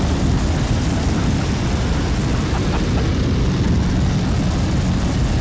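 Amusement-park spinning ride running at speed: a loud, steady rumble and rush of noise with no let-up.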